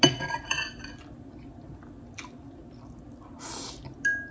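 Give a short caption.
Close-up eating sounds: instant ramen noodles chewed and slurped off a metal fork, with the fork now and then clinking against a glass bowl.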